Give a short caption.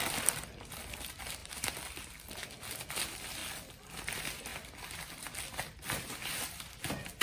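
Black plastic shipping bag crinkling and rustling in irregular bursts as it is cut open with scissors and pulled off the packed bottles.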